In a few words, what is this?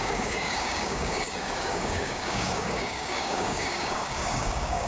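freight train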